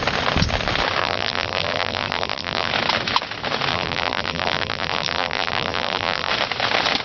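Rain pattering on the fabric roof and walls of a pop-up hunting ground blind: a dense, steady crackle with many small sharp ticks, starting abruptly just after the start.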